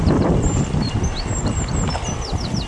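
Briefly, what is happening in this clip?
Outdoor waterside ambience: wind buffeting the microphone in uneven gusts.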